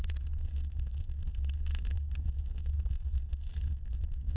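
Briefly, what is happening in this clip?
Steady low rumble of wind and trail vibration on a mountain-biking camera's microphone while riding through snow, with on-and-off patches of higher-pitched noise from the bike rolling over the trail.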